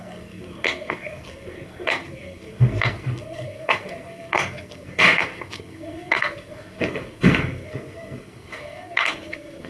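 Silicone pop-it fidget toy, its bubbles pressed in by a finger one at a time: short, sharp pops at uneven spacing, about fifteen in all, some coming in quick pairs.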